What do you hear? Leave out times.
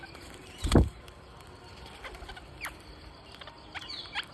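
Birds calling.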